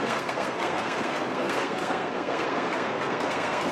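Countless firecrackers and fireworks going off across a city at once, merging into a continuous dense crackle of rapid small pops with no pauses.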